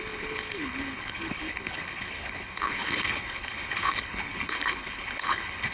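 Scattered sharp clicks and clinks of cooking utensils against pots and pans, starting about two and a half seconds in, with the loudest one shortly before the end. Near the start a short steady tone drops in pitch.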